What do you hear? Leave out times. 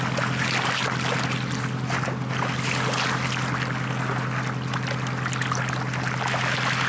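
A sailing yacht's inboard engine runs at a steady low hum as the boat motors away along the canal. Water crackles and laps over it.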